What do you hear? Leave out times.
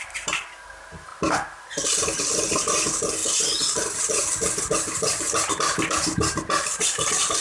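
Hand wire whisk stirring sifted flour into a thick egg-and-oil batter in a stainless steel bowl, with rapid scraping and clinking against the metal.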